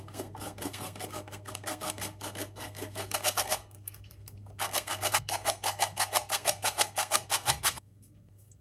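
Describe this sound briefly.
Hand-operated stainless steel flour sifter being worked in rapid, even strokes, rasping flour through its mesh.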